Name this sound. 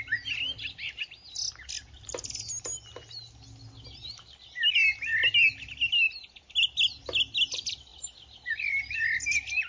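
bird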